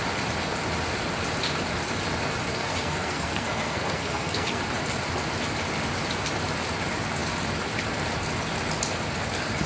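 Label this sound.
rain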